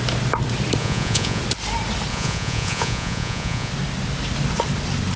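Stone pestle knocking and grinding on a flat stone slab as garlic cloves and ginger are crushed: irregular sharp knocks and clicks, the loudest about half a second in and near the end.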